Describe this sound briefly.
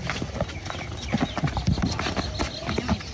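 Athletes' feet landing and pushing off on packed dirt and on cardboard boxes during a hurdle-jump drill: irregular running footfalls and landing thuds.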